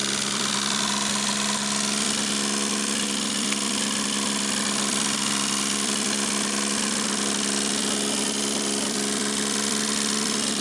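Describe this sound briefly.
Suzuki G10 one-litre three-cylinder fuel-injected engine running steadily at idle on a test stand, its timing belt exposed.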